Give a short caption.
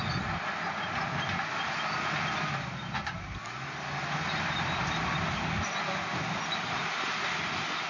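Komatsu D65PX bulldozer's diesel engine running under load.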